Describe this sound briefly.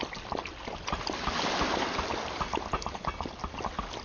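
A dog playing in a shallow muddy puddle.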